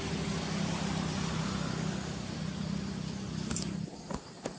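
A motor vehicle engine running steadily, cutting off abruptly about three and a half seconds in, followed by a few short sharp clicks.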